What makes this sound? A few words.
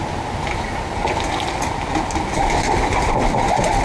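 pigeon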